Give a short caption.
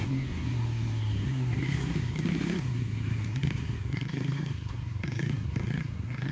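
Small child-sized dirt bike engine running as it is ridden around, its pitch rising and falling with the throttle.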